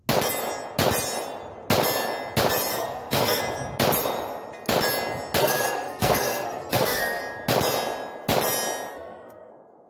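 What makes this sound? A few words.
pistol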